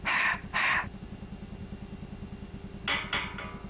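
Three footsteps in dry fallen leaves, about half a second apart. After a pause, near the end, a few short sharp clinks of metal hand tools against a plastic toolbox.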